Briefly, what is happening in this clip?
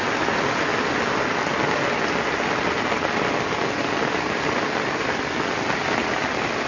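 Heavy rain pouring steadily onto trees and rooftops, a dense, even hiss of falling water.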